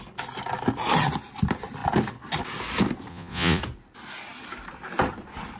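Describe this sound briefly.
Hard plastic toy parts clicking and knocking as a Paw Patroller toy truck is handled and its ramp folded out.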